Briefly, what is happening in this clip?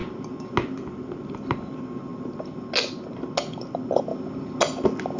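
Baby drinking from a small metal cup held to his mouth: a run of small mouth clicks and sips.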